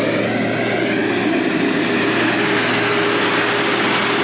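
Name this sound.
skid steer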